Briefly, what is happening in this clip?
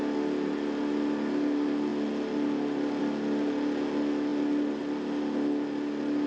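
Boat's outboard motor running at a steady, unchanging speed: a constant engine drone.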